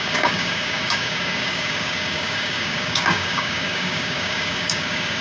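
Computer mouse clicking: about five sharp, separate clicks, the loudest a quick pair about halfway through, over a faint steady room hiss.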